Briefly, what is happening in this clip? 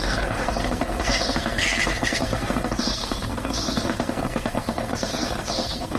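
Engine oil dripping from the emptied oil filter housing into a drain basin, a fast soft pattering.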